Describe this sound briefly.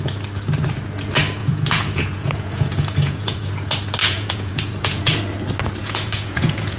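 Grey squirrel gnawing a pine cone, its teeth cracking and snapping off the scales in irregular crisp clicks, some in quick runs and some single and louder.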